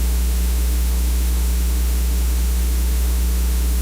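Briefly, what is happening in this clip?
Steady electrical mains hum with faint hiss on the sound system's feed, and nothing else heard.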